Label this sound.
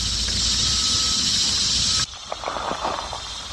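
insects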